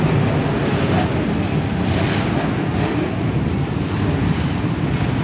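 Monster truck supercharged V8 engines running, a loud steady low rumble.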